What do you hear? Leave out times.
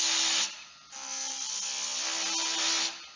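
Large bowl-style gouge cutting into a spindle turning on a Jet wood lathe.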